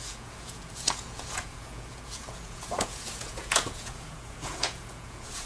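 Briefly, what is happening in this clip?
Sheets of drawing paper being handled and sorted by hand: a series of short, crisp rustles and flaps at uneven intervals, over a steady low hum.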